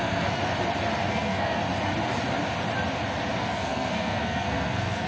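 Passenger train running along the line: a steady rumble of wheels on the rails.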